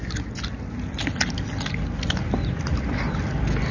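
Crunching of people biting and chewing crisp raw fruit slices: a series of sharp crunches over a low background hum, with the sharpest crunch about one and a half seconds in.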